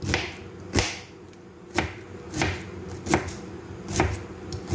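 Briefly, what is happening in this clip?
Chef's knife chopping red onion on a cutting board.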